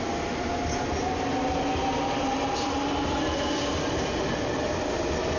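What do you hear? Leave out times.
A JR 383-series electric express train pulling out past the platform with a steady rumble of wheels on the rails. Over the rumble, motor whine tones slowly climb in pitch as it gathers speed.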